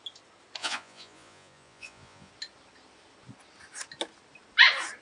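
Scattered light clicks and scrapes from a plastic vegetable peeler being handled and set to a green mango, then a dog barks loudly twice near the end.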